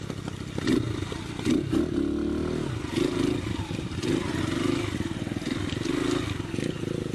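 KRY200 dirt bike engine running at low revs, its pitch rising and dipping a little.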